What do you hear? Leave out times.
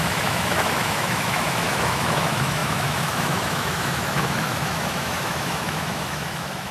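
Water spilling and dripping down a rock face into a pool, a bright splashing hiss with fine drips.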